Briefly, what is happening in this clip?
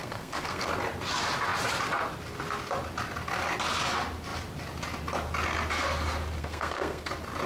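Scissors snipping through a sheet of graph paper: a faint string of short, irregular cuts with the paper rustling between them.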